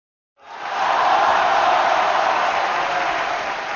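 Applause-like crowd noise that swells in about half a second in, after a brief silence, and then slowly fades.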